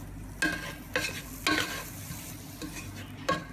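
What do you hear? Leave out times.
Wooden spatula stirring finely chopped red onion in a nonstick pot, with a series of sharp taps as it knocks against the pan. The onion sizzles only faintly in oil that is not yet hot.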